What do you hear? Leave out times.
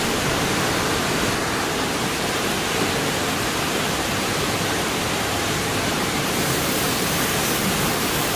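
Large dual-head CO2 laser cutting machine running: a steady, even rushing noise.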